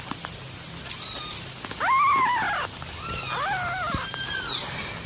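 Very young kitten mewing: about five thin, high squeaks, each rising and then falling in pitch, the loudest about two seconds in.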